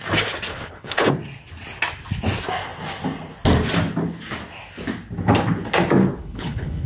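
Footsteps on a hard floor, then a door being handled and opened, with two loud clunks about five and a half seconds in.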